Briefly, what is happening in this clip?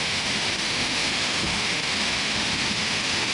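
Large waterfall crashing over rocks: a steady rush of falling water.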